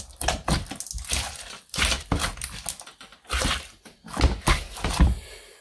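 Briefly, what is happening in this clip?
Hands squishing, stretching and folding clear slime thick with crushed eyeshadow, with irregular wet clicks, pops and crackles.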